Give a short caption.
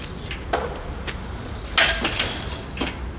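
Aluminium marquee tent frame clanking and clicking as it is raised by hand, scattered metal knocks over a steady low outdoor rumble.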